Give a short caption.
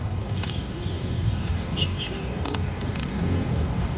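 Street traffic: a steady low rumble of passing vehicles, with short vehicle horn toots breaking in now and then.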